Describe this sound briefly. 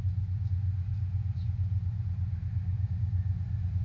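2TE10Ut two-section diesel locomotive hauling a freight train, its 10D100 two-stroke opposed-piston diesel engines giving a deep steady rumble that grows slowly louder as it approaches.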